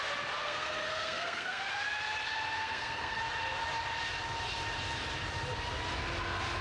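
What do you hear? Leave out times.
Airbus A380's four jet engines spooling up to take-off thrust.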